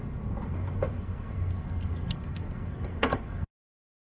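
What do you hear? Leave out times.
Irregular metallic clicks, clinks and knocks of a socket wrench, extension and bolt hardware being worked while a light bracket is bolted up under a Jeep, over a steady low hum.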